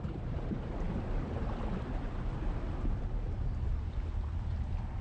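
Steady low rumble and rushing noise of a bass boat on its trailer being towed up a launch ramp by a pickup truck.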